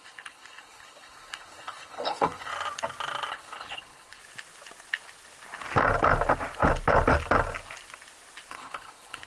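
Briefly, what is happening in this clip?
Underwater sound picked up by a camera on a speargun: faint scattered clicks and crackles.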